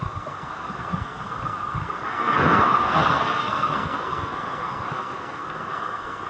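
Waves washing against the side with wind buffeting the microphone; a larger wave surges and splashes about two and a half seconds in, then eases off.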